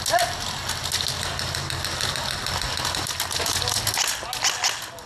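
Airsoft guns firing: a fast run of light, evenly spaced shots, about seven a second, then louder shots in irregular clusters over the last second and a half.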